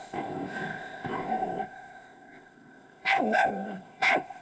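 Puppy growling low in two stretches, then giving three short, sharp barks about three seconds in.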